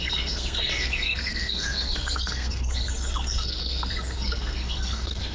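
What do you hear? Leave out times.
Several songbirds singing and calling, with overlapping chirps and warbled phrases throughout, over a low trickle of water and a steady low rumble.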